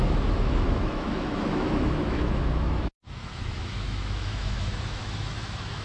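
Wind buffeting the microphone, a steady rushing noise with a deep rumble. After a brief cut to silence about three seconds in, the hiss of light traffic on a wet road.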